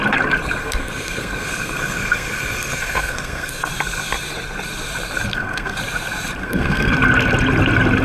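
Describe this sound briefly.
Scuba diver breathing through a regulator underwater.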